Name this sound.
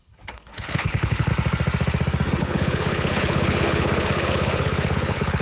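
go-kart engine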